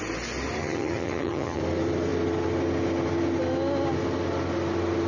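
Concrete mixer truck running steadily, its engine and turning drum giving a constant low hum while concrete is discharged down the chute.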